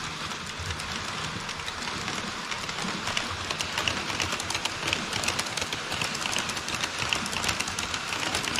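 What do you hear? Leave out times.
HO-scale model trains rolling over KATO Unitrack: a steady rushing hiss of wheels on rail with rapid fine clicking.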